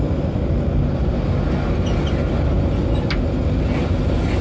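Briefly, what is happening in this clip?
Steady low rumble of road traffic.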